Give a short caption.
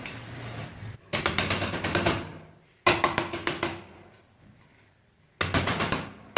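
A hammer rapidly striking a thin metal sheet clamped in a vise while the sheet is shaped into a belt cover.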